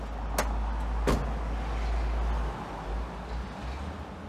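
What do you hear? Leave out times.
Car noise heard from inside a car.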